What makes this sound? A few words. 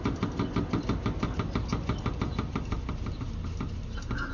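makeup applicator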